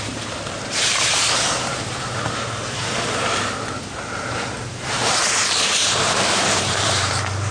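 Rustling and scraping as a person crawls through a crawl space, body and clothing brushing over the ground and plastic sheeting. The noise comes in two louder bouts, about a second in and around five seconds in, over a steady low hum.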